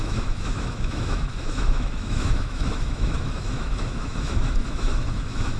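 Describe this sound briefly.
Gusty wind buffeting the microphone over rushing, churning wake water as a kneeboard is towed at speed behind a boat.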